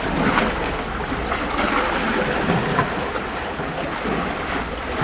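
Sea waves washing against a rocky shore, a steady rush with wind on the microphone, broken by a few small clicks.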